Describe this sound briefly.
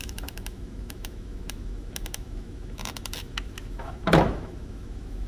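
Scattered light clicks and taps as a hot glue gun is handled and fur is pressed onto a papier-mâché lion head.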